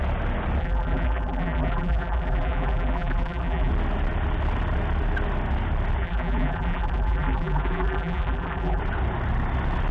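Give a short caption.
The 3.1-litre four-cylinder diesel engine of a 1970 Zetor 4511 tractor runs steadily under load while pulling a plough through the soil.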